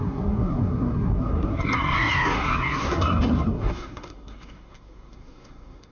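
Car tyres squealing in a hard emergency stop: a wavering screech starting about two seconds in and lasting over a second, over loud car road rumble that dies away near the end.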